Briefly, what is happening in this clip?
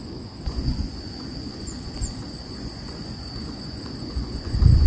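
Insects, crickets or similar, chirring in one steady, high, unbroken trill.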